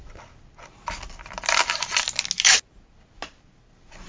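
A foil Pokémon TCG booster pack wrapper being torn open with crinkling, ending in one sharp rip about two and a half seconds in.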